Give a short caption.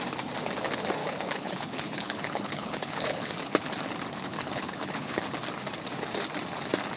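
Light rain pattering.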